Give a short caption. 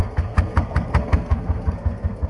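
Lanz Bulldog tractor's single-cylinder two-stroke hot-bulb engine running under way, its exhaust beating in an even rhythm.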